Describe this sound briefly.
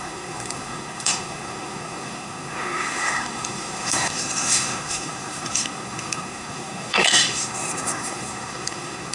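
Tweezers and small metal lock parts (pins, springs and the chrome cylinder) being handled on a tissue-covered desk: scattered light clicks and a brief rustle of paper.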